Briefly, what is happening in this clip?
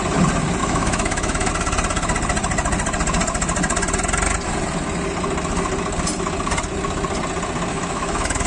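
Diesel engines running: a Swaraj 744 FE tractor's three-cylinder diesel together with a backhoe loader's engine.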